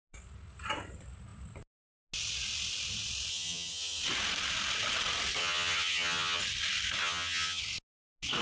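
Oil sizzling in a kadai as onion-tomato masala fries, getting louder about halfway through as chopped green capsicum is tipped into the hot pan, with a spatula scraping and stirring. The sound is broken by several short silences.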